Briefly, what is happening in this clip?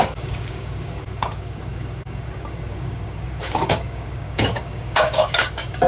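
Metal cooking utensil clinking and knocking against a hammered yukihira saucepan of boiling water, in short clusters of taps with a few ringing strikes, over a steady low hum.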